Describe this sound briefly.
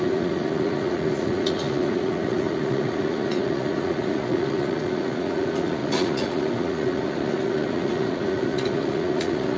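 A steady machine hum with an airy whoosh, held on one pitch, with a few light clinks of a metal ladle against the wok and plate.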